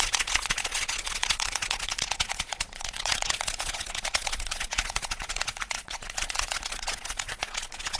A quick recording of me mashing buttons on an Xbox360 controller.
xbox-controller, game, Rode, sound, machine, home-recording, gamer, controller, appliance, gaming, nt1-a, button-mashing, xbox